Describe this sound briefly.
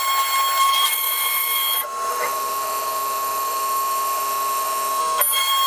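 CNC milling spindle whining steadily as a small end mill cuts brass plate under cutting fluid, with several fixed tones.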